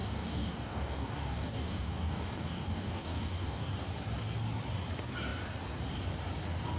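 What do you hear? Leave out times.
Forest ambience: a constant high insect whine with many short high chirps and a few quick rising calls, over a steady low rumble.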